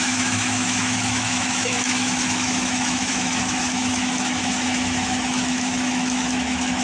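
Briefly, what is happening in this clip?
Thin rice-and-cucumber batter sizzling on a hot, oiled cast-iron griddle as it sets into a lacy pancake, a steady hiss that eases a little after the pour. A constant low hum runs underneath.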